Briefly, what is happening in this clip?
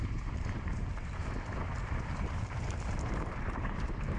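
Wind buffeting the microphone of a mountain biker riding a trail, a loud, steady rumble, with the bike's tyres and frame giving many short knocks and rattles over the rough ground.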